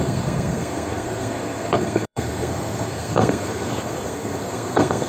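Silicone pop-it fidget toys being put into a plastic storage box: four short soft knocks a second or two apart as pieces are set down against the box.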